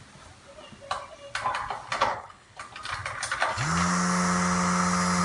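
A few clicks, then about three and a half seconds in a small DC fan motor from a hot air blower, driving a plastic USB-fan propeller, starts up and quickly spins up to a steady whirring hum with a rush of air.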